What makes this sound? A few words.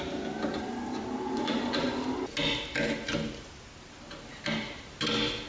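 chisel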